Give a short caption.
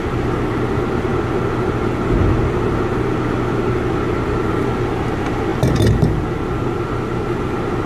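Pulley bearing of a Honda Pilot's automatic belt tensioner spun by hand, a steady mechanical running sound with a constant hum, the sign of a noisy, worn tensioner bearing. Sharp knocks as the tensioner is handled.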